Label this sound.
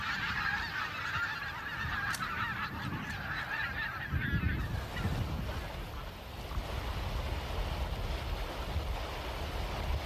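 geese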